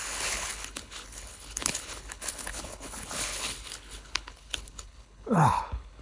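Dry leaf litter rustling and crunching with small clicks as a large wild mushroom is pulled up from the forest floor by hand. Near the end comes a short vocal exclamation falling steeply in pitch.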